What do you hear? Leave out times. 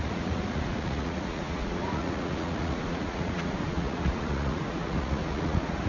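Steady hiss of rushing water from a rocky stream and waterfall, even and unbroken.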